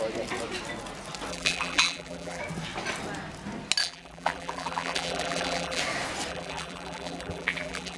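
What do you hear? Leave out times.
Busy food-stall clatter: metal utensils and dishes knocking and clinking in many sharp, irregular clicks as grilled meat is handled and packed.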